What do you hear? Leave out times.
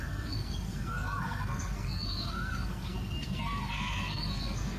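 Birds chirping and calling in a dawn chorus: many short, repeated rising-and-falling notes, with higher calls now and then, over a steady low rumble.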